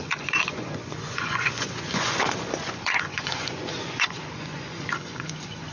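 Snail shells clicking and knocking against each other and against a clay pot as they are handled and dropped in: a handful of short, sharp clicks spread unevenly over several seconds.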